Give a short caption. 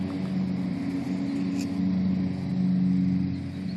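Gasoline lawn mower engine running steadily.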